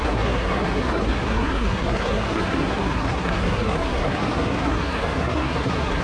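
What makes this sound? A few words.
stream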